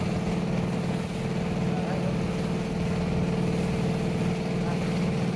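Klotok, a motorized river boat, with its engine running at a steady, even pitch.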